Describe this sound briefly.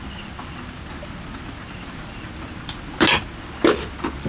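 Large curved knife chopping through a whole dressed chicken onto a wooden log chopping block.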